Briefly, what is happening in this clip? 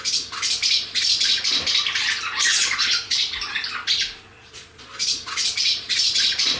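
Swallows twittering and chattering in busy bouts.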